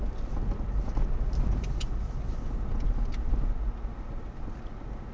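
A car driving over a rough dirt track, heard from inside the cabin: a steady low rumble of engine and tyres, with a few faint clicks and rattles.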